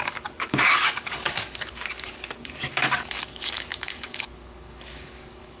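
Clear plastic packaging tray crinkling and clicking as an N scale model tank car is pried out of its plastic insert: a run of sharp light clicks and crackles that stops about four and a half seconds in.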